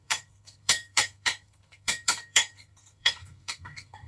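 Metal spoon clinking against a small glass bowl while stirring a sauce: about a dozen sharp clinks at an uneven pace, some with a short glassy ring.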